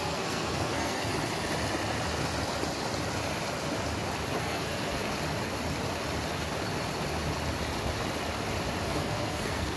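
Creek water flowing: a steady, even rush.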